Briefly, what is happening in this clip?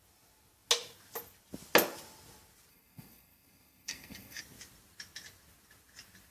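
Hands handling plumbing parts under a kitchen sink.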